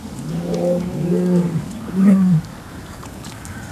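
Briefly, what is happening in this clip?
A low cooing animal call in four short notes.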